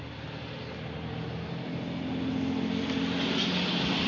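A motor vehicle's engine running and getting steadily louder as it approaches, with road and tyre noise rising toward the end.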